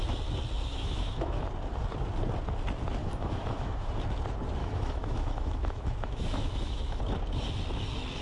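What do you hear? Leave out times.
Wind buffeting a bike-mounted camera's microphone over the steady rattle of a cyclocross bike riding rough ground, with many small knocks and clicks. A higher buzzing hiss comes and goes several times.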